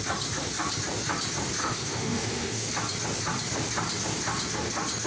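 Pneumatic wire-mesh welding machine for chicken cages running: an even, rapid clatter of about four to five strokes a second over a steady hiss.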